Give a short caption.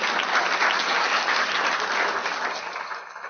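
Audience applauding.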